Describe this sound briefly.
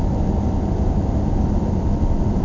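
Steady low rumble of a car driving on a highway: engine and tyre noise.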